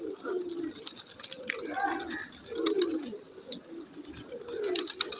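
Rock pigeons cooing, a run of low coos that fall in pitch, about one every second.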